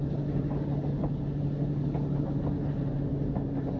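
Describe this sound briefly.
Class 42 'Warship' diesel-hydraulic locomotive's twin Maybach engines pulling the train, a steady drone heard from a coach window, with wheels clicking over the rail joints.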